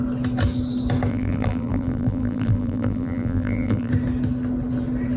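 Irregular small clicks and ticks of a Phillips screwdriver turning screws out of a metal V2 airsoft gearbox shell, over a steady low hum.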